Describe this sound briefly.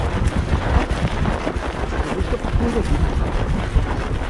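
Horse's hooves on grass under the rider, with wind buffeting the helmet camera's microphone.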